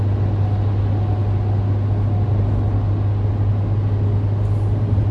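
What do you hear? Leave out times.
Steady low drone of a car's cabin at motorway speed, engine and tyre noise heard from inside the moving car.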